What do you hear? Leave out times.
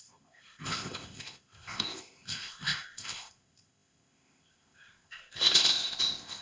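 Spaniel growling, barking and whining in repeated short bursts, frustrated at a beef bone it cannot pick up.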